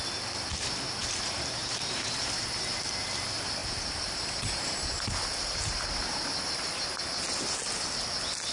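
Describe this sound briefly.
Steady high-pitched drone of an insect chorus, with scattered short knocks and rustles.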